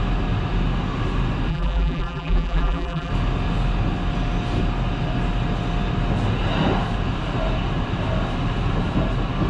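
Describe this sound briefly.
Kintetsu 22000 series ACE limited express train running at speed, heard from inside the car: a steady rumble of wheels on rail.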